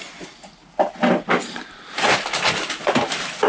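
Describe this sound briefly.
Scattered footsteps, rustles and small knocks of people moving about and handling things in a cluttered room.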